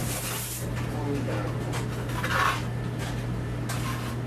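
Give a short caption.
Steel plastering trowel working wet plaster: short scrapes and light metallic clinks, with a few longer hissing strokes, over a steady low hum.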